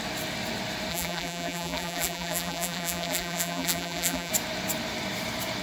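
Fingernails scratching a dry, flaky scalp through natural hair: short, sharp scratches, about three a second, over a steady background hum.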